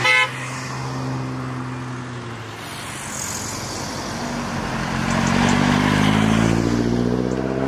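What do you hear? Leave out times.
A procession of classic cars driving past one after another, each engine rising in pitch as the car accelerates away.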